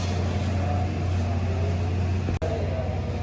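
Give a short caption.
Kitchen noise from large cooking pots: a steady low hum with a few sharp clanks of metal ladles against the big rice pots, and some background voices.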